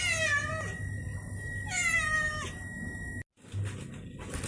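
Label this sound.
cat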